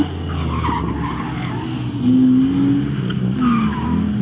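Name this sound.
race car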